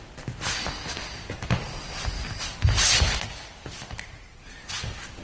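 Sneakers stepping and shuffling on a sports-hall floor as two people close in and grapple, with scattered scuffs and knocks. A heavier thump with a burst of rustling comes about two and a half seconds in.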